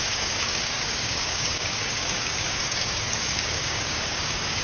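Steady rain coming down hard, an even hiss that does not change.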